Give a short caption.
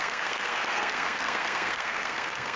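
Audience applauding in a concert hall.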